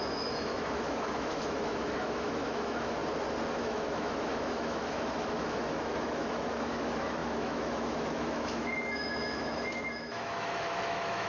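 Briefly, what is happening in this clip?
Ex-JNR KiHa 30-series diesel railcar running, heard inside its cab: a steady engine hum under loud rolling noise as it runs into a station.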